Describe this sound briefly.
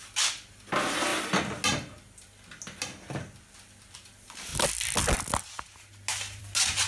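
Knocks, bumps and rubbing from a phone camera being handled and moved around a kitchen.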